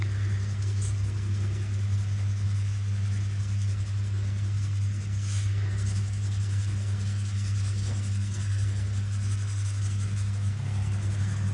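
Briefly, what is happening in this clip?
Graphite pencil scratching across paper in short sketching strokes, over a steady low hum.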